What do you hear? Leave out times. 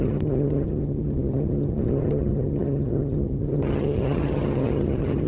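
Wind buffeting the camera's microphone, a loud steady rumble.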